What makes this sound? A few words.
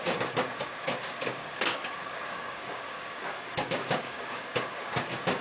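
hand tools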